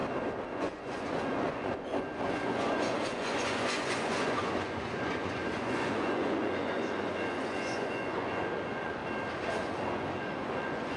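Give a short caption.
A long freight train of double-stack intermodal well cars rolling past at close range: a steady rumble and rattle of steel wheels on the rails. A thin, steady high-pitched ring runs underneath.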